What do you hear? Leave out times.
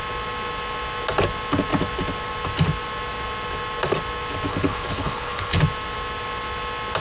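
Computer keyboard keys and mouse clicks, irregular and sometimes in quick clusters, during text editing on a computer, over a steady background hum.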